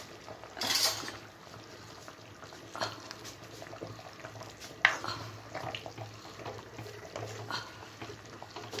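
A wooden spoon stirring thick fish curry gravy in a clay pot: scattered soft knocks and scrapes of the spoon against the pot, the sharpest about four and a half seconds in, with a brief noisy rush about half a second in.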